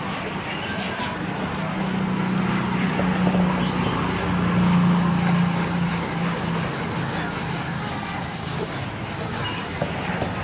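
A whiteboard being wiped clean by hand: continuous rubbing strokes across the board's surface, loudest in the first half, with a low hum underneath.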